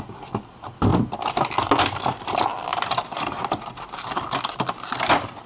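Product packaging being forced and torn open by hand: rustling, crackling and a rapid run of sharp snaps and clicks.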